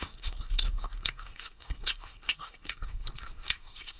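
A person chewing and crunching a piece of Korean sauced fried chicken (yangnyeom chicken) close to the microphone, in a run of many short crunches and clicks.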